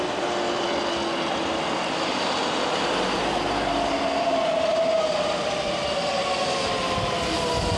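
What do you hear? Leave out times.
Keihan 7000-series electric train braking into a station: the inverter-driven traction motors whine in several tones that fall steadily in pitch as it slows.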